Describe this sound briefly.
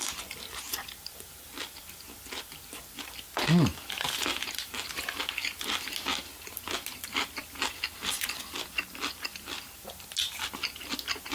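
Close-up chewing and crunching of takeout Chinese food, with many small wet mouth clicks and crackles.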